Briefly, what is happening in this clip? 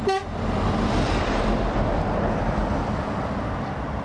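Heavy trucks driving past at road speed, their engines and tyres making a steady traffic noise. Truck horns sound over it.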